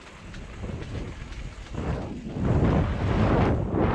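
Wind buffeting an action camera's microphone, mixed with mountain bike tyres rolling over a dirt trail. It grows louder about two seconds in.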